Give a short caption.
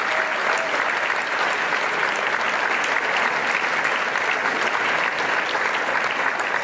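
Audience clapping in a steady, dense round of applause.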